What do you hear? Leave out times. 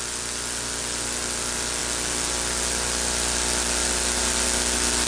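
Steady electrical hum with hiss, slowly growing louder.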